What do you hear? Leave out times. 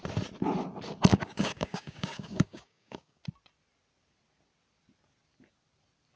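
Rustling and crackling handling noise on a handheld camera's microphone, in three bursts of many small clicks.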